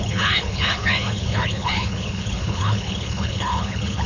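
A 1940s Ford coupe hot rod's engine idling with a steady low rumble, the car barely creeping forward. Quick high chirps sound over it.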